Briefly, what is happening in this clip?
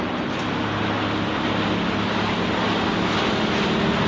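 The MerCruiser 5.0 MPI V8 sterndrive of a Larson Cabrio 240 sports cruiser running at speed, heard from the shore as a steady engine drone under a rush of wake and wind noise.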